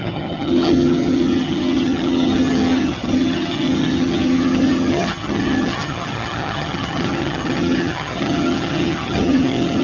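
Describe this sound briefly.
Off-road motorcycle engine revving up and down over and over as the throttle is opened and closed.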